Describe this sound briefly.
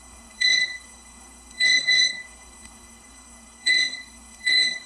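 Kitchen Academy air fryer's touch control panel beeping.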